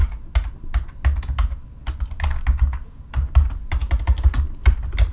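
Typing on a computer keyboard: quick, irregular keystrokes with a few harder taps, as a method name and its braces are keyed into a code editor.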